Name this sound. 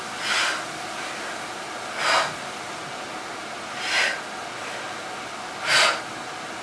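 breathing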